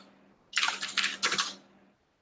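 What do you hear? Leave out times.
Computer keyboard typing in several quick bursts of keystrokes separated by short pauses.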